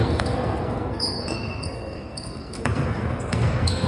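Basketball game on an indoor court: the ball bouncing and shoes squeaking sharply on the floor, several squeaks from about a second in, over a steady background murmur.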